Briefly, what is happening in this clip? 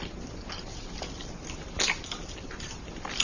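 A person eating close to the microphone.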